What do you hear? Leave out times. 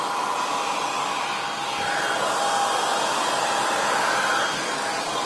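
Greenote GSC50 cordless stick vacuum's 200 W motor running handheld with its brush attachment, a steady whine with brush sweeping over hard surfaces.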